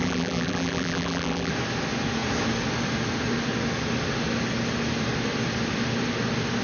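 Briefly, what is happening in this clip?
Electric inflation blower of an inflatable paint booth running steadily, a constant hum over airflow noise as it keeps the booth inflated.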